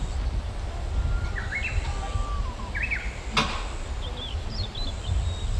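A few short bird calls, chirps that step up and down in pitch, over a steady low rumble, with one sharp click a little past the middle.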